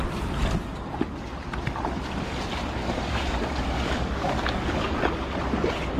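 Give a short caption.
Wind buffeting the microphone.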